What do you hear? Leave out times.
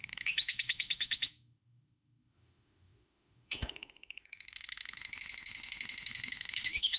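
Lovebird singing its 'ngekek'.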